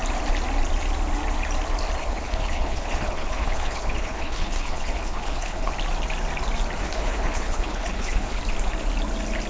little streamlet omthe side of the city